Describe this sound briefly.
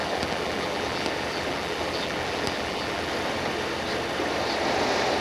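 Steady mechanical din of engines and machinery at a fishing port during unloading, with scattered faint high chirps and clicks over it.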